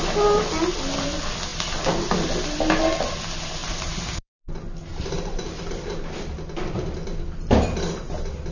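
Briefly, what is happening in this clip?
Cooked horse gram and its water sizzling in hot oil in a non-stick kadai while being stirred and scraped with a wooden spatula.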